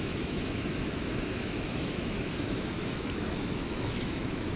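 Steady rushing of fast-flowing river water. A couple of faint ticks from the spinning reel being wound come near the end.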